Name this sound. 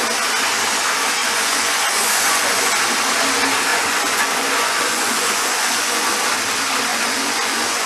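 model train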